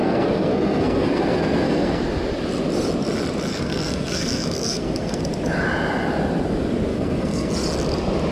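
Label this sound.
ocean waves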